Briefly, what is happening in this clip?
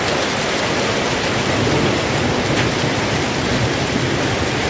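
Heavy rain pouring steadily, with small hailstones falling among it and a few faint ticks standing out from the steady rush.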